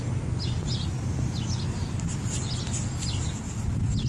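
Small birds chirping in the background, short high calls repeated every half second or so, over a steady low rumble.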